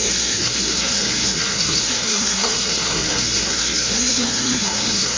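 Water running from a kitchen tap into a stainless steel sink holding raw chicken pieces, a steady splashing hiss.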